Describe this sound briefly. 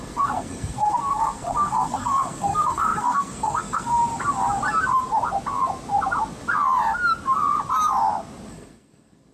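Australian magpie singing.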